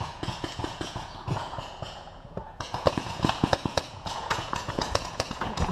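Running footsteps crunching through dry leaf litter, with many irregular sharp clicks and knocks, thickest in the second half.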